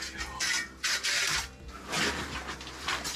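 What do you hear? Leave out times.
Hard gear clattering and rattling, with many quick knocks, as a big northern pike is handled and a bump board is laid out on the ice to measure it.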